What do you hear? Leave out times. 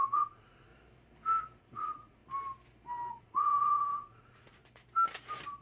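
A man whistling a tune: a single clear pitch in short notes that step and slide up and down.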